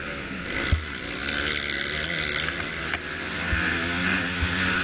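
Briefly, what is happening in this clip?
Motocross bike engine heard from an onboard camera, revving up and dropping back over and over as the rider accelerates and shifts around the track. Wind buffets the microphone, with frequent low thuds throughout.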